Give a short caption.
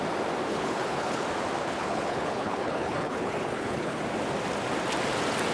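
Steady, even rushing noise with no tones or rhythm, like surf or hiss.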